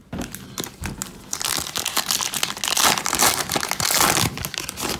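Foil wrapper of a 2019-20 Donruss Optic basketball hobby pack being torn open and crinkled by hand: a dense crackling that starts softly and grows louder after the first second or so.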